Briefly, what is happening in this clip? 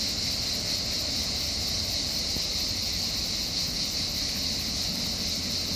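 Cicadas singing in a steady, unbroken high chorus.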